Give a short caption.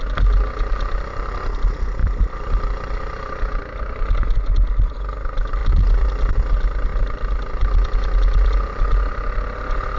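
Go-kart engine running hard under load, heard from on board, with wind buffeting the microphone.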